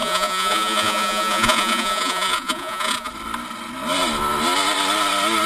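Husqvarna WR360 two-stroke enduro engine revving hard on a steep, loose hill climb, the revs rising and falling. It eases off briefly about two and a half seconds in, then pulls hard again.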